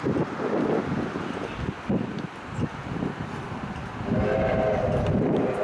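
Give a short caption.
Victorian Railways R-class steam locomotive R707 working under steam, its exhaust giving a continuous, uneven chuffing.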